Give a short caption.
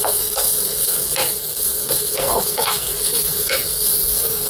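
Pumpkin fried rice stir-frying in a frying pan: a steady sizzle, broken by frequent taps and scrapes of a wooden spatula against the pan as the rice is turned over.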